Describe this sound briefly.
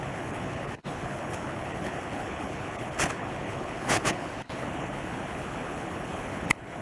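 Steady rushing outdoor background noise with no distinct events.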